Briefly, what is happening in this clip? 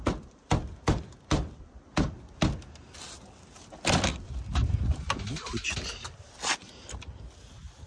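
Sharp plastic knocks and clicks as a Volkswagen Passat's bumper grille is pressed and tapped into place.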